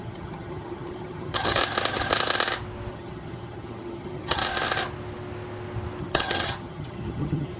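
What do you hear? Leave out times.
Wire-feed welder laying short welds on the engine-bay sheet metal of a Rambler American: three bursts of crackling arc.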